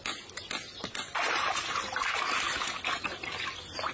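Several sharp hammer knocks, then, from about a second in, water sloshing and splashing in a steel basin as hands scrub a cow's head.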